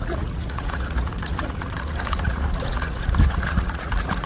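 Small waves lapping and trickling at the lake's edge, with wind rumbling on the microphone and one heavier bump about three and a half seconds in.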